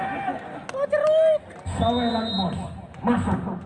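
Men's voices calling and shouting over crowd chatter, the loudest call about a second in, with a few sharp clicks around it.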